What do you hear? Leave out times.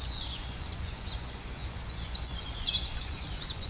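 Songbirds singing, with many overlapping chirps and fast trills, over a steady low rumble.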